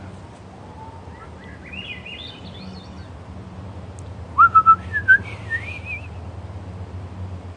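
A thrush singing: flute-like whistled phrases that spiral upward in pitch, twice, with a louder, shorter whistled phrase in the middle.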